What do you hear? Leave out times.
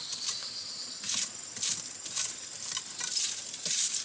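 Large taro leaves and stalks rustling and crunching as they are handled in dense undergrowth, in irregular sharp crackles.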